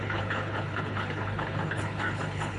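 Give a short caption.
A small Mitsubishi crawler bulldozer's diesel engine running steadily as the machine drives over loose soil, with a continual clanking of its steel tracks.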